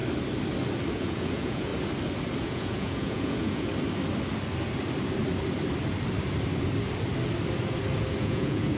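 Steady, loud rush of a small waterfall and mountain stream, dropping off suddenly near the end.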